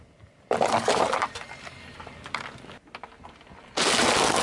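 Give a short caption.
Car tyre rolling over objects on asphalt and crushing them, in three bursts of cracking and crunching.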